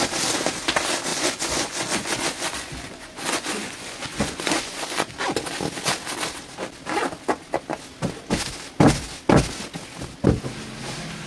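Fabric cushion and its cover being handled: scattered rustling and light scratching of cloth, then three dull thumps near the end as the cushion is pressed and set upright.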